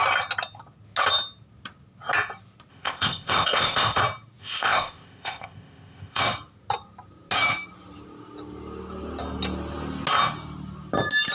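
Metal tool tapping and clinking against a Honda Beat motorcycle crankshaft assembly: a run of irregular sharp metallic knocks, some ringing briefly, with a quick cluster of clinks near the end.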